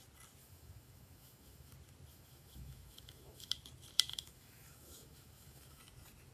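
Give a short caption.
Small plastic tool scraping pressed powder out of a plastic makeup compact.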